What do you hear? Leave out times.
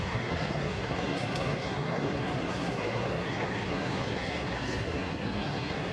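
Intermodal freight cars rolling past: a steady rumble and clatter of steel wheels on the rails, with a brief high wheel squeal now and then.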